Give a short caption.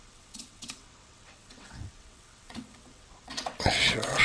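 A few faint, sparse clicks from working the computer.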